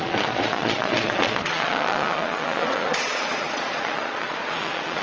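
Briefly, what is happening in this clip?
Ice hockey rink sound: voices from players and spectators over skates and sticks on the ice.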